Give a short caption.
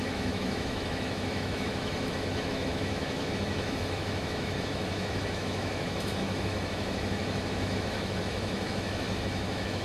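The DMH17C diesel engine of the KiHa 005 railcar running steadily, heard from on board the car, with a continuous low engine drone over an even running noise.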